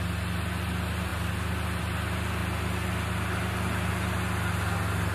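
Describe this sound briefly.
Diesel engines of a hydraulic excavator and a crawler bulldozer working earth, a steady low drone.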